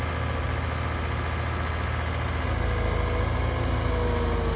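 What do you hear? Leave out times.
Heavy diesel engine running steadily at idle.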